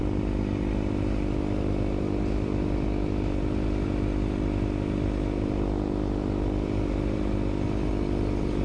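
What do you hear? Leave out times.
Kawasaki ZX-25R's 249 cc inline-four engine idling steadily through an SC Project titanium exhaust.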